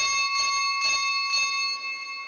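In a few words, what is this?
bell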